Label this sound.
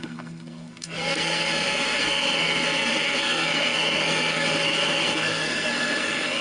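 blower motor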